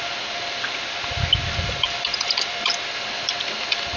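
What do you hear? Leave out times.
Computer keyboard typing: quiet, irregular keystroke clicks in short runs with pauses between them, over a faint steady hum.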